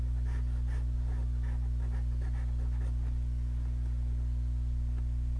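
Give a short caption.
Pencil scratching on paper in short, irregular strokes, over a steady low hum.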